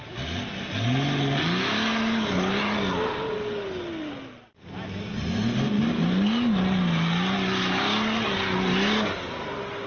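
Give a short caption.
Nissan Patrol off-roader's engine revving hard in repeated surges as it claws up a deep mud trench.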